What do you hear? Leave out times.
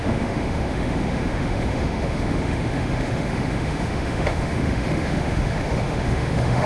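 Small boat's engine ticking over at low idle with a steady low rumble while the boat comes alongside a moored boat.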